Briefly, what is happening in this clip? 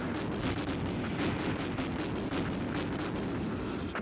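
Battery of field cannons firing in a continuous barrage, shot after shot with no break, over a steady rumble.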